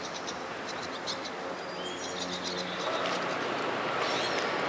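Small birds chirping in short, high calls over a steady outdoor background hiss, which grows louder about halfway through.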